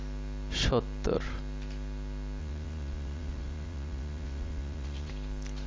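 Steady electrical mains hum picked up by the recording microphone, a low buzz made of several fixed tones. About half a second in, two short spoken syllables cut through it.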